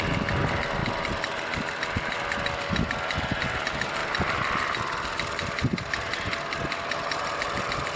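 Small paramotor engine running steadily, a constant hum with a fast, even ticking, mixed with wind rumbling on the microphone.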